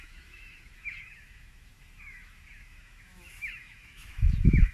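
A small bird calling: short high chirps, each dropping in pitch, repeated about once a second. Near the end, a loud low rumble on the microphone.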